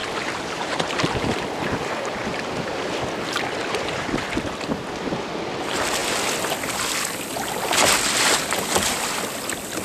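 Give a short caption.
Choppy sea water splashing and sloshing against a kayak hull, with wind buffeting the microphone.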